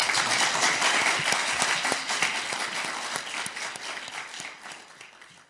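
Audience applauding, many hands clapping at once, fading out over the last couple of seconds.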